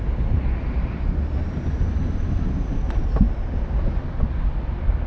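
Wind rumbling on the microphone, with road and tyre noise, while riding a Duotts C29 electric bike. A faint high whine swells and fades through the middle, and a couple of light clicks come about halfway.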